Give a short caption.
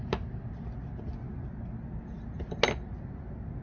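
Small metal folding-knife parts, the liners and screws, clicking and tapping now and then as they are handled and set down on a leather mat.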